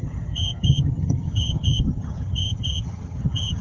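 DJI Spark low-battery warning: a double beep repeating about once a second, signalling that the remaining battery is only enough to return home. Wind buffets the microphone underneath with low rumbles and thumps, the strongest about a second in.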